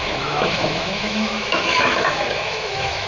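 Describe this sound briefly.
Chopped onions frying in hot oil in a metal pot, a steady sizzle, while a metal ladle stirs them and scrapes and clinks against the pot several times.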